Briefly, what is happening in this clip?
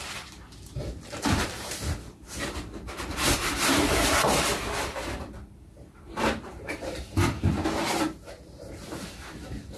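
A cardboard TV box and its packing inserts being handled: scattered knocks and scrapes.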